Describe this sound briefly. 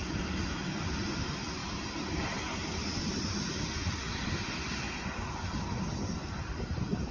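Twin Garrett TPE331 turboprop engines of a Dornier 228-212 running steadily at ground idle with propeller noise.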